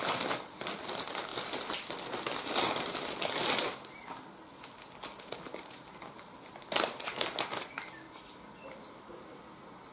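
Plastic packaging of a wax-melt crumble sachet crinkling as it is handled and opened, for about four seconds, then again briefly near the end.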